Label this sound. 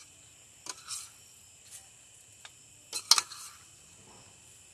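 spoon and skillet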